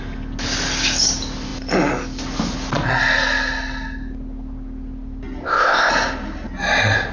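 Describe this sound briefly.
A man breathing heavily and gasping, about six loud breaths with short pauses between them.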